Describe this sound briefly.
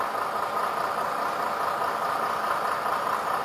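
Steady hum of a stationary electric passenger train's onboard equipment at a station platform, with a held tone and a few light clicks.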